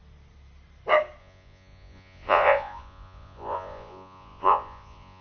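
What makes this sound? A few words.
dog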